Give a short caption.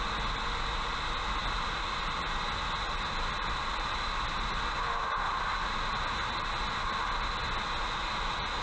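Steady road noise of a car driving at about 60 km/h, picked up by a dashcam microphone.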